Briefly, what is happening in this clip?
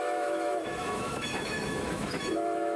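Chime steam whistle of Strasburg Rail Road No. 90, a 2-10-0 Decapod steam locomotive, blowing long, long, short, long: the grade-crossing signal. The last blast is the longest, and hissing steam from the locomotive comes before the first.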